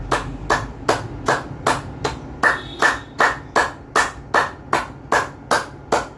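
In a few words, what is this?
hand clapping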